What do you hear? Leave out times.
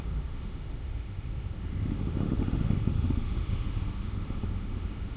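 Low, distant rumble of the Falcon 9 first stage's Merlin engines during ascent, heard from the ground. It swells and fades in waves.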